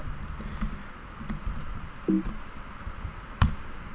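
Computer keyboard typing: scattered light key clicks, with one louder keystroke near the end as the command is entered to run.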